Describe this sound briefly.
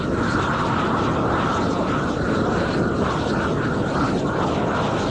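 Propane weed-burner torch running with a large open flame: a loud, steady rushing roar of burning gas from the nozzle.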